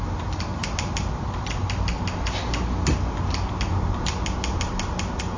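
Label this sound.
game controller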